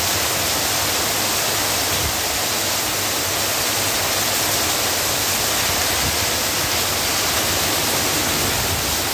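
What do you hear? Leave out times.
Torrential rain pouring down in a steady, dense hiss.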